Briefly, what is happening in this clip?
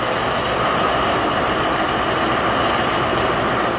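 Steady, unbroken mechanical noise of heavy machinery running.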